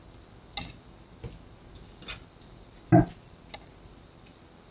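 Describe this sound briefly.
A few soft, scattered clicks and taps of tarot cards being picked up and handled on a cloth-covered table.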